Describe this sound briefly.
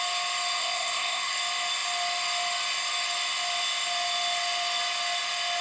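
Small electric water pump motor running with a steady high whine while it is primed by hand, water being poured into its priming port because its suction hose drained through a leaky foot valve.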